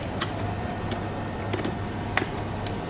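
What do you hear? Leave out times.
Irregular small clicks and taps of a small screwdriver and hands working screws in the plastic underside of a robot vacuum, over a steady low hum.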